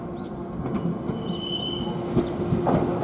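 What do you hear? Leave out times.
JR West KuMoHa 123 single-car electric railcar approaching and pulling into the platform, growing steadily louder.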